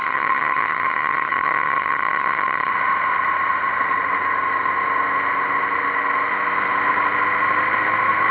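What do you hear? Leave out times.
Motorcycle engine running under way, heard from a camera mounted on the bike, with steady wind and road rush.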